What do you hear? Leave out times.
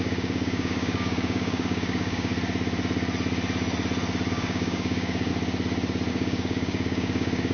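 Log band saw machinery running steadily.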